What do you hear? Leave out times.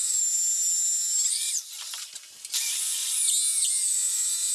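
A benchtop drill press boring into wood in several separate runs. The motor's pitch slides as the bit loads up and frees, with short gaps and knocks of the wood being handled between runs.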